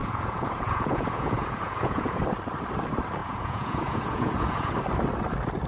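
Motorcycle riding along with wind buffeting the helmet-mounted microphone, an uneven low rumble over the engine and road noise.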